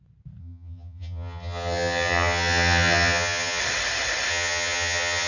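Hair dryer switched on with a click about a second in, its airflow building over about a second to a steady, loud rush of air.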